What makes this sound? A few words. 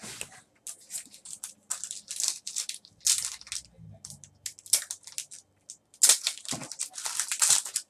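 foil wrapper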